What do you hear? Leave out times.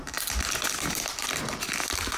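Trading card pack wrapper crinkling in a rapid, irregular run of crackles as it is pulled open and peeled off the cards.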